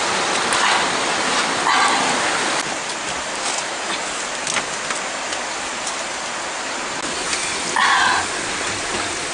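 Dog giving a few short barks: one about half a second in, another about one and a half seconds in, and a louder one near the end.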